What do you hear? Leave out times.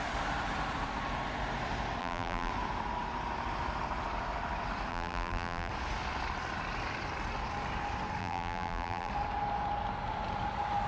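Norfolk Southern office car train's passenger cars rolling slowly through the rail yard: a steady rumble with a sustained tone over it.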